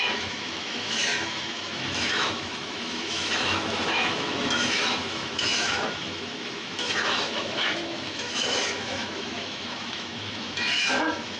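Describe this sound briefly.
Spatula stirring thick potato curry in an aluminium pot, scraping and knocking against the pot in irregular strokes over a faint sizzle.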